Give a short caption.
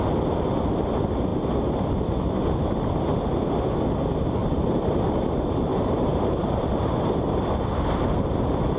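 Steady wind rush on the microphone with motorcycle road and engine noise, riding at highway speed.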